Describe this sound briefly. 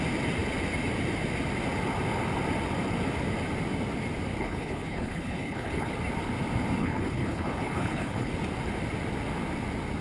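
Sea waves breaking over a rocky shore and water rushing and draining back off the rocks.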